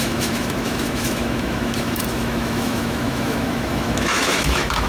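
A steady hum with a constant low tone. About four seconds in, it is broken by a short burst of clattering and a thud, as the sliding lid of an ice-cream freezer case is moved on its metal rails.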